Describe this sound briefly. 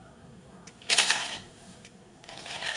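Ice water poured from a plastic jug into a plastic blender chopper bowl, with ice cubes clinking.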